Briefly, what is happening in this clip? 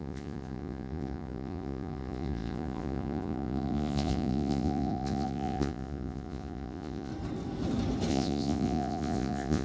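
Tram running on its rails.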